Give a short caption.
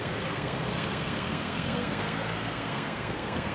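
Steady city traffic noise from cars and motorbikes passing on a busy street.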